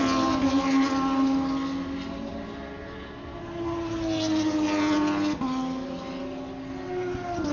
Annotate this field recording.
british motorcycle grand prix 2022 ... moto two ... free practice one ... dpa 4060s on t bar on tripod to zoom f6 ...